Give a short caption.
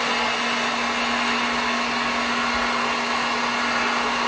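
Handheld electric heat gun running steadily: a constant rush of blown air over a low, steady motor hum.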